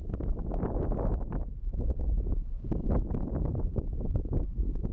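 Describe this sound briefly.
Wind buffeting the microphone: a loud, continuous low rumble that surges and dips with the gusts.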